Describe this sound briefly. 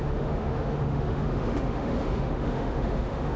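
Car driving at steady speed, heard from inside the cabin: a constant rumble of engine and tyre noise, with wind rushing over the microphone.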